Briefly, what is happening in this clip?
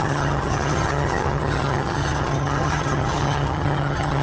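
Heavy diesel engines of a Komatsu PC210 crawler excavator and a crawler bulldozer working, a steady low drone.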